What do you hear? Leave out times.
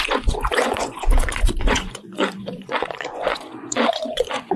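Close-miked ASMR eating sounds: a dense, irregular run of crisp crunching bites and chewing.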